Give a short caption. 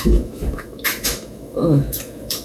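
Close-up eating sounds from snow crab legs: scattered wet clicks and smacks of chewing and picking at the meat.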